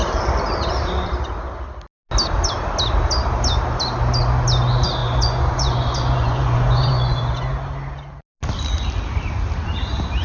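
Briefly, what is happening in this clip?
Songbirds singing outdoors.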